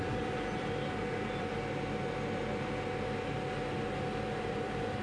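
Steady machine hum with a constant whine, unchanging throughout, and a small click near the end.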